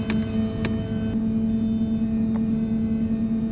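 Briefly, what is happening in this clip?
Steady drone with a low rumble, as inside a van's cabin while driving at an even pace.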